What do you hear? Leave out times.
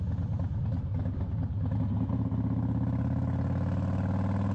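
2001 Harley-Davidson Road King's Twin Cam 88 V-twin engine running under way.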